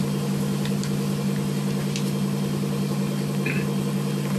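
A steady low mechanical hum with a few faint clicks, and a brief soft sound about three and a half seconds in.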